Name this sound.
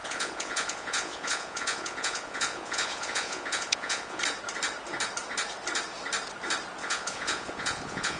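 train wheels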